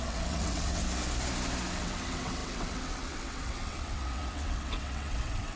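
A car engine running nearby, a steady low hum that swells briefly about a second in.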